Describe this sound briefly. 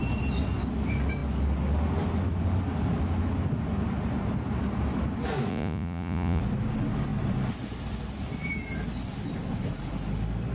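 Inside a route minibus in city traffic: the engine runs and its pitch rises and falls as the bus pulls away and changes speed.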